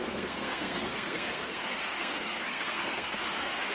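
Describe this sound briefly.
Train wagons rolling directly over the rails overhead, their steel wheels making a loud, steady rushing rumble with a thin high whine above it.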